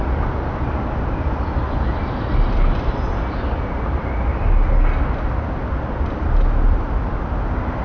Praha, Park Karlov, under bridge
soundscape under bridge. under the street level there is another layer fo trains.